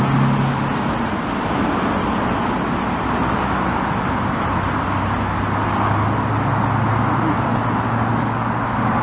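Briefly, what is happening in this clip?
Steady noise of traffic on a busy main road, a continuous stream of tyre noise.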